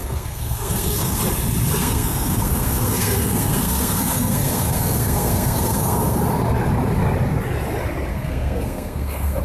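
Surf breaking and washing up the beach, a hissing rush that swells about a second in and eases after six seconds, over a steady low rumble of wind buffeting the microphone.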